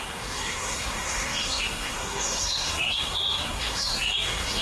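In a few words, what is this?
songbird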